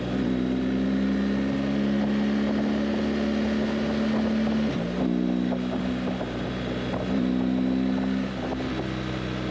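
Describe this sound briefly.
Motorcycle engine running at road speed, steady and loud.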